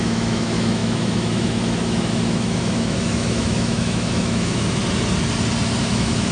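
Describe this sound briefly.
Engine and propeller of a single-engine high-wing light aircraft droning steadily in cruise, heard inside the cabin.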